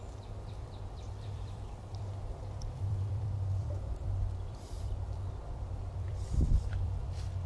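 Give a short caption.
A ratchet wrench tightening a new spark plug into an outboard engine's cylinder head, with a few separate sharp metallic clicks over a steady low rumble.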